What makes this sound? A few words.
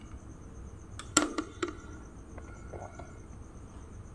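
handling clicks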